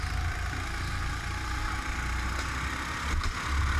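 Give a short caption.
Indoor go-kart engine running on track, its pitch rising and falling again and again as the driver throttles through the corners, over a heavy low rumble.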